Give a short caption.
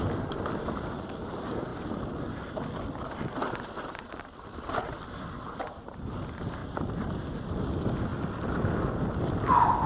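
Mountain bike descending a rocky dirt trail, heard from a camera on the bike: wind rushing over the microphone and tyres rolling on dirt, with the bike rattling and clicking over rocks and bumps.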